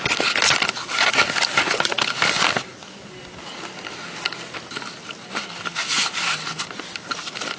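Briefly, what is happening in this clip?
Handling noise from a handheld video camera being carried and turned: irregular rustling, crackling and clicking on the microphone, over a faint steady high tone.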